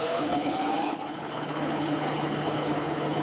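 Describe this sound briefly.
Polamco engine lathe running with a steady low hum from its motor and headstock gearing.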